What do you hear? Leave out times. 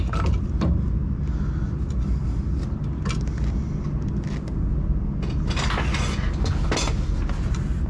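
Hand tools on a trailer wheel hub: locking pliers and a pick clicking and scraping on metal while the broken threads of a plastic hub dust cap are worked out of the hub, over a steady low hum.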